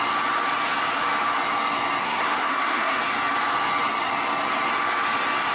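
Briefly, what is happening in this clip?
Handheld hair dryer switched on and running.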